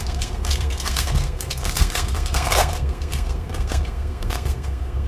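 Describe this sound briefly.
Plastic foil wrapper of a Prizm football card pack being torn open and crinkled.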